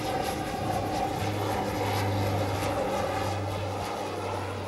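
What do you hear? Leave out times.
Britten-Norman Islander twin-propeller aircraft flying low on final approach.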